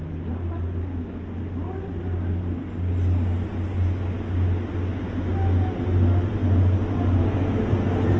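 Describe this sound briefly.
JR Central KiHa 25 diesel railcar pulling out of the station.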